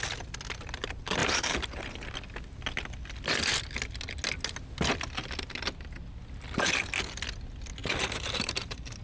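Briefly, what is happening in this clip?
Footsteps walking over rocks.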